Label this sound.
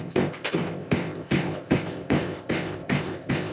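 hammer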